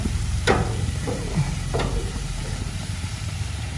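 Sauce-coated chicken sizzling on a hot gas-grill grate in a steady hiss, with a few sharp clinks of metal tongs against the saucepan and grate, the loudest about a second in.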